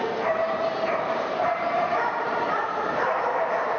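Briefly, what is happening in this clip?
Dogs barking and yipping again and again over a steady hubbub of voices, echoing in a large indoor hall.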